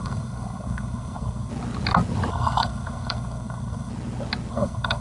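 A fishing rod being taken up and worked in a small plastic boat: one sharp knock about two seconds in, then several lighter clicks, over a steady low hum.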